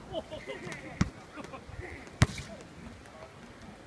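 Two sharp knocks a little over a second apart, the second louder, over faint distant voices.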